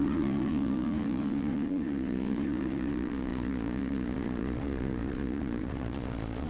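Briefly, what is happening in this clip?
Dirt bike engine being ridden hard on a dirt track, its revs rising and falling over and over as the rider works the throttle and gears.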